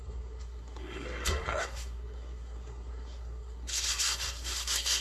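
A single knock about one and a half seconds in, then near the end a harsh scraping for about a second and a half as an aluminium pizza peel slides a frozen pizza off onto a pizza steel in the oven.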